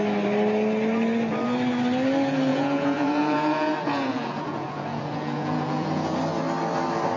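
First-generation Mazda RX-7 race car's rotary engine pulling hard, its note climbing steadily as it accelerates, then falling away sharply about four seconds in. A second car's engine runs lower underneath.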